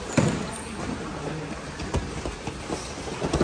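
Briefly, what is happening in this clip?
Wrestlers drilling on foam mats in a large hall: irregular thuds of bodies and feet landing on the mats, a few short high squeaks, and a background murmur of voices.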